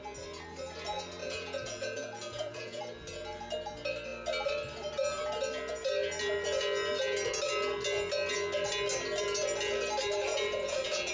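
Cowbells clanking and ringing on cattle moving their heads while feeding, the strikes getting busier and louder about four and a half seconds in.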